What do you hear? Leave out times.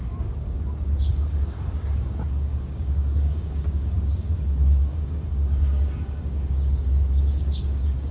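Outdoor ambience: a steady low rumble with scattered short chirps of small birds.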